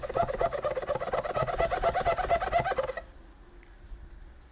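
Nitrile-gloved fingers rubbing hard on a small black hexagonal piece, squeaking in a fast chattering run of about a dozen squeaks a second that stops suddenly about three seconds in.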